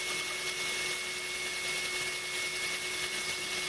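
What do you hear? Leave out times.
Cordless drill running steadily, its bit grinding into the side of a glass bottle while water trickles onto the cut as coolant. A constant high whine and a lower hum over a hissing grind, with no change in speed.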